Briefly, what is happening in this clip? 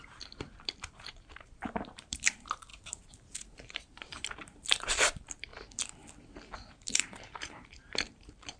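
Close-miked eating sounds: chewing, wet mouth clicks and lip smacks while soft chocolate dessert is eaten straight from a clear plastic cup.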